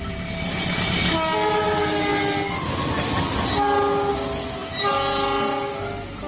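Diesel locomotive horn sounding about three long blasts, each a chord of several tones, the first sliding slightly lower in pitch, over the rumble of a passing train.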